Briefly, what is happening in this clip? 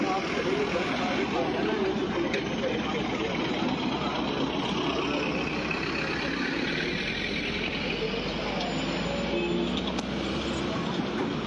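Street noise of road traffic.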